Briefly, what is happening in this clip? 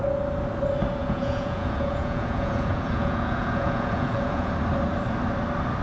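A JR Central KiHa 25 diesel railcar arrives at a station.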